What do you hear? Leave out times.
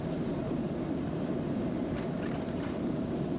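Jet airliner's engines and wheels on the runway during the takeoff roll, heard inside the cabin as a loud, steady, deep rumble.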